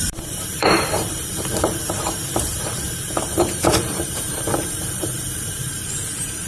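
Kitchenware being handled: one sharp knock about half a second in, then a run of lighter clinks and taps, with a stronger tap about three and a half seconds in.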